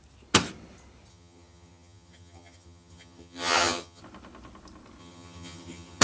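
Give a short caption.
A few sharp knocks as a Harley ironhead Sportster cylinder is handled against a steel workbench.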